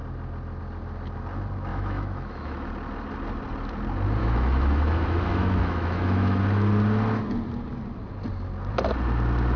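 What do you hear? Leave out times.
Dodge Ram's Cummins inline-six turbodiesel idling steadily, still cold, heard from inside the cab.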